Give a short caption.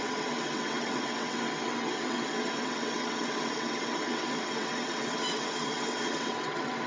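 Drill press motor running steadily while its twist bit bores through the steel hook jaw of a pipe wrench.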